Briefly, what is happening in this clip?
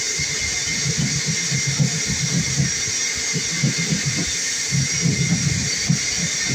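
Vacuum cleaner running steadily with a high whine, its hose held at the ceiling hole to catch drywall dust.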